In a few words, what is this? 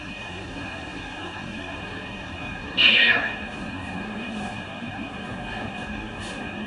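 cat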